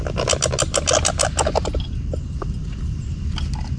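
Red squirrels at a wooden feeder: a quick run of sharp clicks, about ten a second for roughly a second and a half, then a few single clicks, over a steady low rumble.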